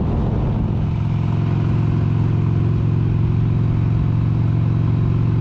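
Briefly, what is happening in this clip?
1996 Harley-Davidson XLH883 Sportster's 883 cc air-cooled V-twin running at road speed under way.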